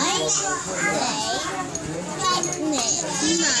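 Young children chattering and squealing in high voices, with a laugh at the end.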